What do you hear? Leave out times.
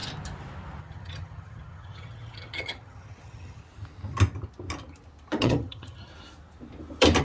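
Irregular metallic clinks and knocks of steel hitch pins, clips, chain and lift arms being handled and fitted on a garden tractor's three-point hitch.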